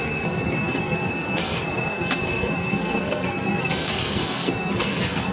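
Steady mechanical rumble and hum of a ship-to-shore quay crane, heard from the operator's cab, with a few faint clicks scattered through it.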